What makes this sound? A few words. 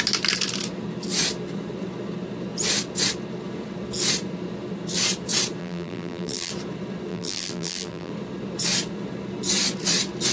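spray can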